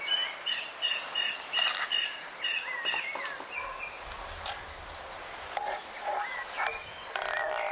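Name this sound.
bird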